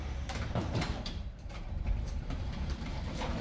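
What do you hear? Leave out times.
Wheel dollies under a wrecked Audi URS4 rolling across a rough concrete driveway as the car is shoved along.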